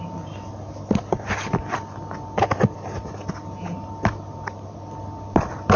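Handling noise from a phone being moved and gripped close to the microphone: scattered knocks and rubbing, with a cluster of louder knocks near the end, over a faint steady hum.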